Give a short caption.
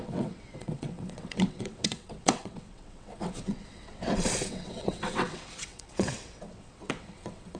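Plastic LEGO bricks clicking and clattering as small pieces are picked from a loose pile and pressed together by hand: irregular taps and clicks, with a couple of longer rustles.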